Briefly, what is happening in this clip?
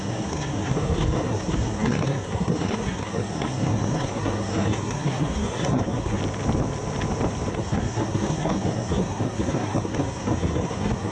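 Outboard motor on a rigid inflatable boat opening up from near idle.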